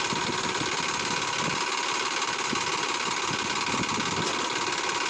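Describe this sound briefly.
Massey Ferguson 9500 tractor's diesel engine running steadily under load while pulling a two-disc plough through the soil.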